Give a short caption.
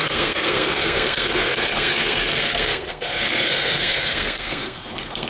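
Hand-cranked apple peeler-corer-slicer peeling and slicing a green apple: the blade shaves off the peel while the threaded shaft turns, making a continuous scraping noise.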